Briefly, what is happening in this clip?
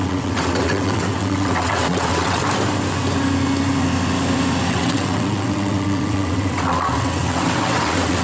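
Caterpillar high-reach demolition excavator's diesel engine running steadily, its pitch shifting as the arm works.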